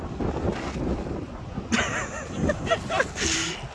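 Wind buffeting the microphone with a steady low rumble. From about halfway in, a man laughs in short bursts.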